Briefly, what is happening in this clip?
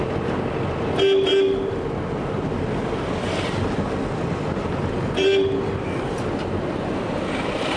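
Steady road and engine noise inside a car's cabin while driving through town traffic.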